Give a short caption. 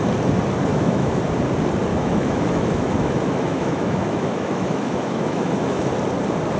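An ice-cold mountain river rushing steadily nearby, its water noise even and unbroken.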